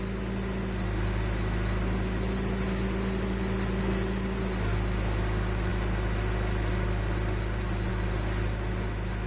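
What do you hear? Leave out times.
John Deere 410G backhoe's diesel engine running steadily while the backhoe boom and bucket are worked, its note shifting a few times as they move.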